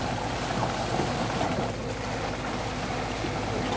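A machine's engine running steadily as fresh concrete is poured into retaining-wall formwork, with a continuous rushing sound of the wet concrete flowing down into the forms.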